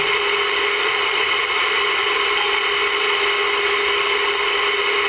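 Static and hiss from a Ranger VR-9000 11-meter multimode radio's speaker while it is tuned on sideband, with a steady low tone running through the noise and no voice coming through.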